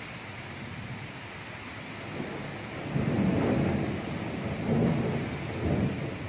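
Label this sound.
thunder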